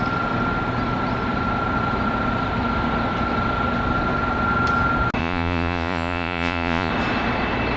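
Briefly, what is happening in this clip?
Boeing 747-400 freighter's jet engines running at taxi power: a steady rumble with a high, even whine.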